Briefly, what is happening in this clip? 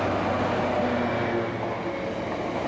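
GB Railfreight Class 66 locomotive, with its two-stroke EMD V12 diesel, passing at speed with a train of Castle Cement bulk tank wagons.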